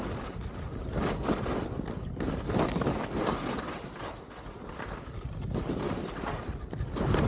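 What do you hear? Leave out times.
Skis sliding and scraping over groomed snow, the hiss swelling and fading with each turn, over wind rumbling on the camera microphone.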